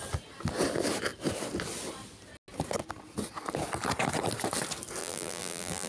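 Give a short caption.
Plastic bags and cloth wrapping being handled close to the microphone.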